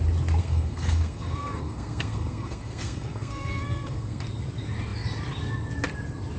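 An animal calling: three short, high calls about two seconds apart, over a low steady rumble.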